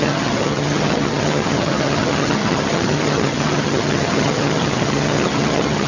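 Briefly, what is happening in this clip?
Steady rush of stream water.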